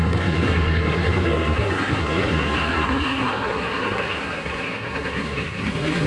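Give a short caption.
A freight train of four diesel-electric locomotives passing at speed.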